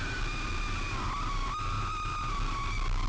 Made With Audacity
Just Screeched To My Mic
death, terror, monster, horror, sinister, scream, terrifying, creepy, ghost, loud, haunted, fear, jumpscare, phantom, scary